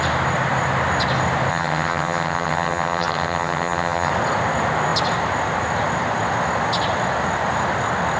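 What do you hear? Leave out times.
Steady rushing background noise.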